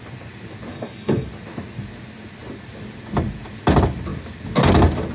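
A few scattered knocks and clunks. The loudest comes about five seconds in, a rattling clunk made of several quick hits.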